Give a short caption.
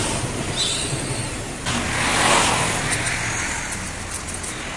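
Road traffic noise: passing vehicles rising and fading one after another.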